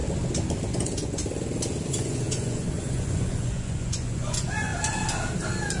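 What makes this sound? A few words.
rooster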